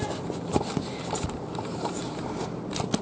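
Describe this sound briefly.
Scattered light scratching and tapping noises over steady room tone.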